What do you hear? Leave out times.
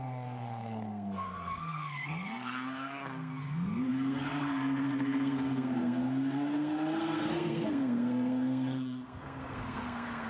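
Rally car engine at full throttle.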